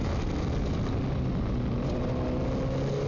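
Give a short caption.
Racing motorcycle engine heard from an onboard camera under a constant rush of wind.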